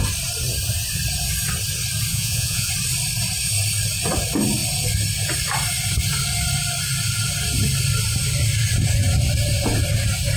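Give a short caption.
Plastic stretch wrap film being pulled off a hand roll and wound around a machine.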